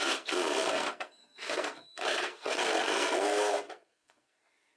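A power tool running in three bursts, the last about two seconds long, then stopping.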